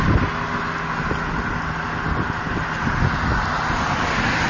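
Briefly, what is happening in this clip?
Road traffic on a multi-lane street: a steady noise of car tyres and engines that swells as cars drive past.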